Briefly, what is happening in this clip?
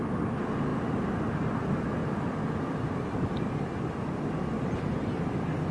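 Steady low rumble of the cruise ship Anthem of the Seas' engines and exhaust as she sails past on the water.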